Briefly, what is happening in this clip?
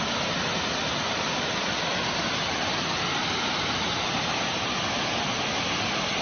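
Waterfall cascading over rock ledges: a steady, even rush of falling water.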